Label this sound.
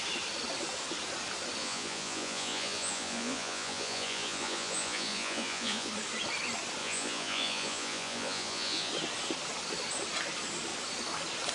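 stream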